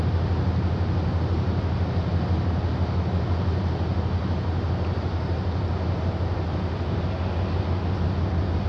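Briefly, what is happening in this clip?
Steady low rumble of a boat's diesel engine, pulsing fast and even.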